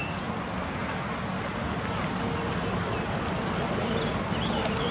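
Steady outdoor background noise with a low rumble, and a few faint, short high chirps now and then.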